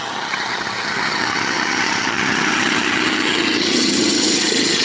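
Saito FG-20 20cc four-stroke gasoline engine of a model Cessna 182 running steadily and growing louder as the plane comes in close and lands on the grass.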